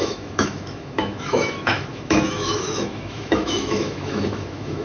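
Metal ladle stirring milk (kheer) in a metal kadhai, knocking and scraping against the pan at irregular intervals, several times a second.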